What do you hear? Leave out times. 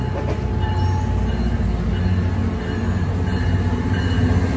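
Tri-Rail BL36PH diesel-electric locomotive approaching and drawing alongside, its engine a steady low drone that grows louder.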